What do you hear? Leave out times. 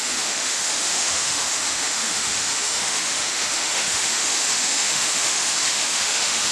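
Waterfall dropping down a rock face into a pool: a steady, even rush of falling water.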